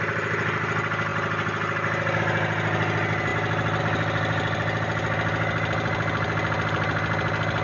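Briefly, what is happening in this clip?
Detroit Diesel two-stroke diesel engine, freshly repaired, running steadily at a constant speed.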